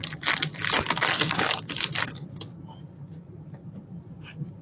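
A trading-card pack wrapper being torn open and crinkled, a quick run of crackles for about the first two seconds, then a few faint ticks as the cards are handled.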